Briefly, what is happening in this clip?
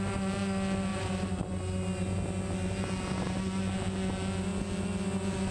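Quadrotor drone's four electric motors and propellers running close to the microphone, a loud, steady buzz and whine of several pitches at once, as the drone flies low and comes down toward the floor.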